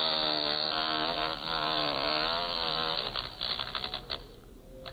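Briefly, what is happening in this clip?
A bee buzzing inside a poppy flower, its buzz wavering slightly in pitch.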